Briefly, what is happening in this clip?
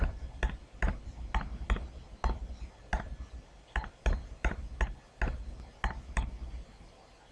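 Stylus tapping on a tablet computer's screen: about two dozen sharp, irregular taps in quick runs.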